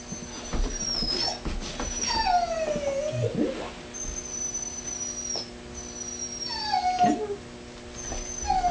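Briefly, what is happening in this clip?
A dog whining over and over.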